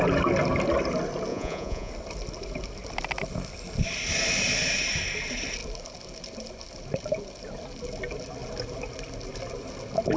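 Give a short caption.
Underwater, a scuba diver breathes through a regulator.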